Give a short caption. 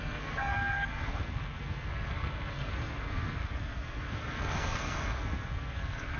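Fishing boat's engine running under way, with wind buffeting the microphone in a steady loud rumble.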